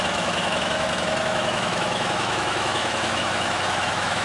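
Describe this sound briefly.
Harley-Davidson Ultra Classic's air-cooled V-twin engine: a few clicks.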